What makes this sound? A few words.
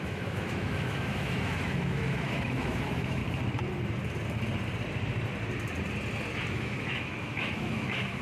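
traffic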